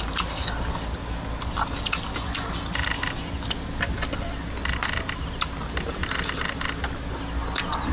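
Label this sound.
animal chorus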